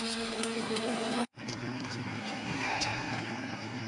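Steady machine hum over a low rumble, with a few faint clicks; the sound drops out completely for a moment about one and a half seconds in.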